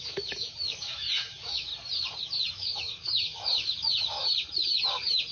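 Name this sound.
bird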